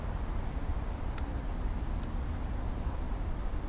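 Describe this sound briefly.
Outdoor garden ambience: a steady low rumble with scattered short, high bird chirps.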